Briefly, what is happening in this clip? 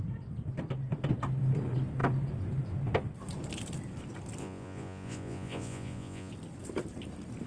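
Garden hose spraying water, with scattered knocks and clicks.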